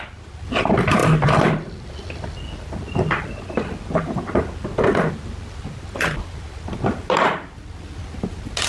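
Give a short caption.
Brass pendulum-clock movement being reassembled by hand on a wooden bench: irregular light metallic clicks, taps and knocks as gears, arbors and pillars are fitted into the plates and parts are set down, some with a brief ring.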